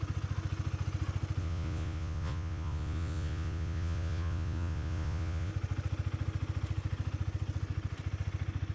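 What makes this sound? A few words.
motorcycle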